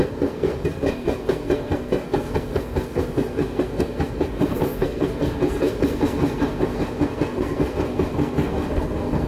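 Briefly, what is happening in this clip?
Indian Railways passenger train running after leaving the station, its wheels clattering over the rail joints in a fast, regular rhythm.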